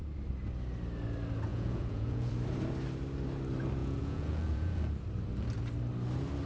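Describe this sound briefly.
Off-road vehicle engine running along a rough dirt trail.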